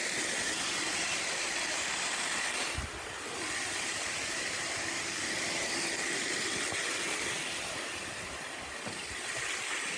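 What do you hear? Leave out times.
Toy model train running on its track: a steady whirring hiss with rattle from the wheels on the rails. It swells and fades as the train passes close on each lap, with a few sharp clicks.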